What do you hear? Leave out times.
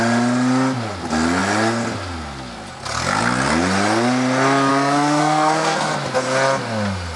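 Rock crawler pickup's engine revving hard in repeated surges, pitch rising and falling again and again as it climbs a steep rock ledge under heavy load.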